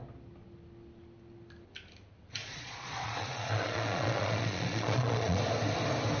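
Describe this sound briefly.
Small electric toy motors, LEGO Power Functions and a knock-off, whirring through plastic gears as they drive small LEGO Technic cars, with the wheels rolling over the table. There are two runs.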